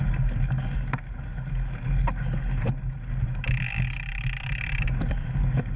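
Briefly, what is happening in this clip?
Mountain bike ridden over rough forest singletrack, heard through a bike-mounted action camera: rattling clicks and knocks from the bike and mount over roots and rocks, with tyre and wind noise.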